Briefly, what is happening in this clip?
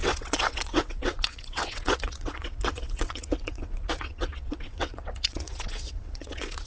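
Close-miked eating: continuous crunching and chewing with many sharp, wet mouth clicks over a low steady hum, from a person eating eggs in chili sauce with sliced onion.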